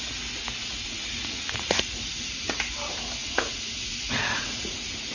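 Steady hiss with a handful of scattered light clicks and knocks, and a brief rustle past the middle, as hand tools are handled while a mower's belt guard is being taken off.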